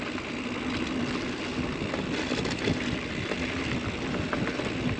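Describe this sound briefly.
Steady wind rush and low rumble on the microphone of a mountain biker riding a hard-packed dirt trail, with a faint steady hum and scattered light rattles.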